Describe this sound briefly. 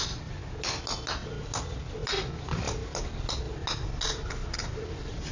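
A string of about a dozen sharp clicks at an uneven pace.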